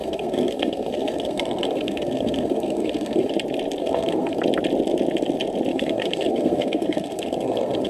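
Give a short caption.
Underwater ambient noise picked up by a hydrophone.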